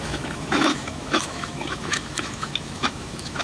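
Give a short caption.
A person chewing food close to the microphone: faint, irregular small clicks of the mouth and teeth.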